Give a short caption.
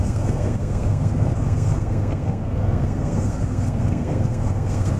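Tosa Kuroshio Railway 9640-series diesel railcar running at speed, heard inside the passenger cabin: a steady low engine drone mixed with the rolling noise of wheels on rails.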